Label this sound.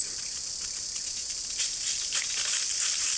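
insects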